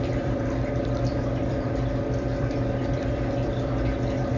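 Steady hum with running water from a saltwater touch tank's water system: its circulation pump and flowing water.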